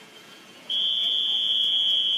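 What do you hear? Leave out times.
Swimming referee's whistle: four short blasts.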